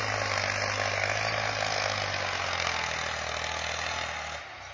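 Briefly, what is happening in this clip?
New Holland tractor's diesel engine running steadily under load as it pulls a disc plough through soil.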